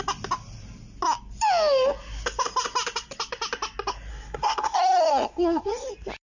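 High-pitched laughter in a run of quick bursts, with two long whoops that fall in pitch, cutting off abruptly near the end.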